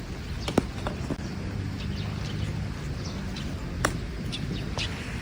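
A few faint, sharp clicks of golf clubs striking balls, spaced a few seconds apart, over a low steady background hum.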